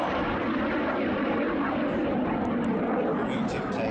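Rolls-Royce Viper 102 turbojet of a BAC Jet Provost T.3A flying past, loud and steady.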